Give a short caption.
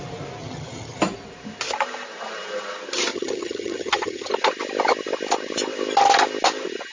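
Irregular metal knocks and clanks as square steel tubes and clamps are handled and set down on a steel workbench.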